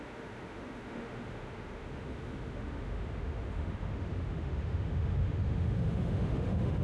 This is the sound of a car going through an automated carwash. Recorded with a Zoom H6 and it's X/Y module from the passenger's side.
cars, city